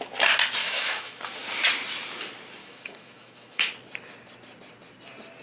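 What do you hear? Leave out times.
Cardboard box creaking and crackling as a pug shifts and settles inside it: a series of sharp, irregular cracks.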